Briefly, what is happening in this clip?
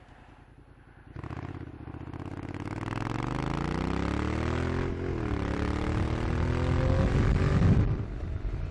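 Honda NC750X parallel-twin motorcycle engine and exhaust under way.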